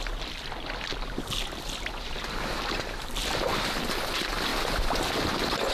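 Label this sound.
water splashing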